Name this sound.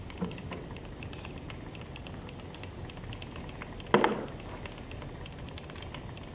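impact wrench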